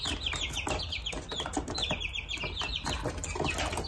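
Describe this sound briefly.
A brood of three-week-old Golden Comet chicks peeping continuously, a steady stream of short high chirps, with light ticks of beaks pecking at a plastic trough feeder.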